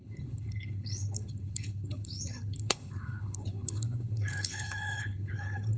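Birds calling with short, curved chirps over a steady low rumble. There is one sharp pop about two and a half seconds in.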